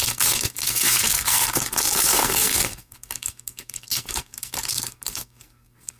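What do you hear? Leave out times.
Foil wrapper of a football trading-card pack being torn open and crinkled.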